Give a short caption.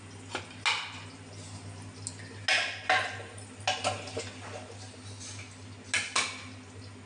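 Metal ladle knocking and scraping against a metal cooking pot and a plate while thick meat stew is served, in several scattered clinks, some in close pairs, over a steady low hum.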